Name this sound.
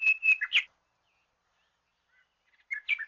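bird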